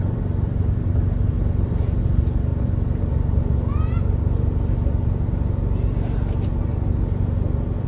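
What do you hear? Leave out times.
Steady low hum of a car idling in slow traffic, heard from inside its cabin.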